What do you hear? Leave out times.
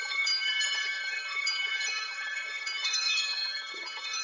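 Wind chimes ringing: irregular, overlapping strikes, each tone ringing on.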